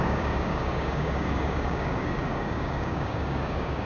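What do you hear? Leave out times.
City street traffic.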